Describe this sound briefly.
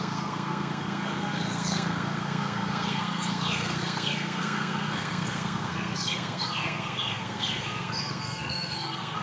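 Outdoor animal calls.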